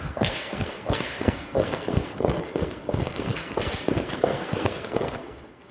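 Quick footsteps of sneakers on a gym floor mat during a push-stance footwork drill, the feet pushing in and out along an agility ladder. The steps come about three a second and stop about five seconds in.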